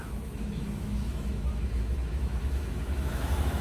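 Light truck's engine running, a low rumble that swells about a second in and holds steady.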